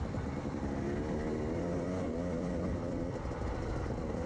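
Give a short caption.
Enduro motorcycle engine heard from on board while being ridden, its pitch rising and falling as the throttle is opened and closed.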